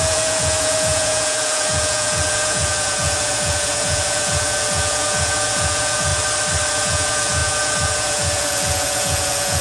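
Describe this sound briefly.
Electric variable-speed drill running steadily, its 1/4-inch spear-point glass bit grinding into 6 mm glass under a pool of water.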